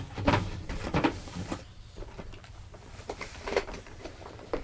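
Handling noises: a few knocks and scuffs with some rustling as a boxed toy car is set down and things are moved about.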